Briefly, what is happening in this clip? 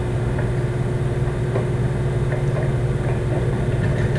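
Steady low mechanical hum, with a few light metallic clicks as the aluminium pressure cooker's lid is twisted and worked loose by hand.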